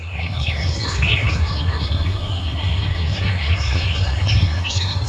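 Several small birds singing in a dawn chorus of quick chirps and whistles over a low steady hum, fading in at the start.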